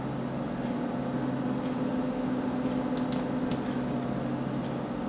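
Steady low hum with hiss, the background noise of a home recording setup, with three faint clicks a little over two and a half seconds in, typical of a computer mouse being clicked.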